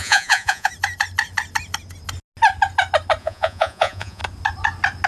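A woman laughing hard behind her hand, in quick cackling bursts about five a second, in two runs with a short break about two seconds in.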